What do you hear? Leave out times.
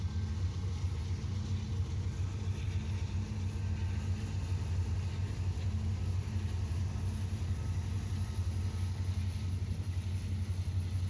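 Union Pacific diesel-electric locomotives of a coal train passing close by as mid-train helpers, their engines giving a loud, steady deep drone.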